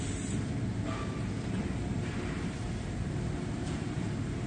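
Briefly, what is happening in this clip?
Plastics thermoforming machines running: a loud, steady industrial machine din, without letup.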